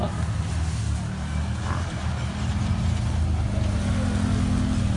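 Side-by-side off-road vehicle engines running at low revs as the vehicles drive slowly past. The engine note rises and falls about midway, and the sound gets louder near the end as the next vehicle comes close.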